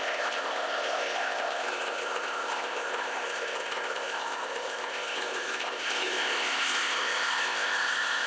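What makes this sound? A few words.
fire pump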